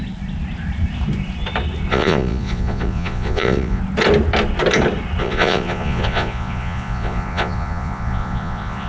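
Hand tools knocking and clicking against the skidder's fittings as its diesel fuel line is being worked on: a cluster of sharp knocks in the middle, the two loudest close together, and a single click near the end.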